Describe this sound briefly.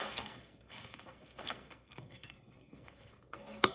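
A person eating with a metal fork: the fork scrapes and clinks against a dish, with chewing in between.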